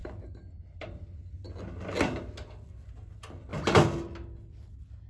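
Go-kart front wheel being slid onto its steel spindle by hand, metal scraping and knocking, with two louder scraping clunks about one and a half and three and a half seconds in among lighter clicks.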